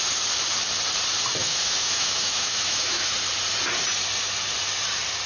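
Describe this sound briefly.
Water sizzling and hissing in a hot steel pan where it has been poured over sugar. The sizzle is steady.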